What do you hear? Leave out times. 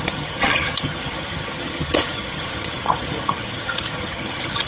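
Wood fire crackling in a clay-and-stone stove.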